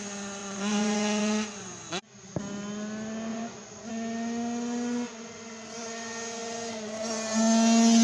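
Kawasaki KX65's 65cc two-stroke single-cylinder dirt bike engine running hard at high revs, its pitch rising and falling with the throttle. It cuts out briefly about two seconds in and grows louder near the end as the bike comes toward the listener.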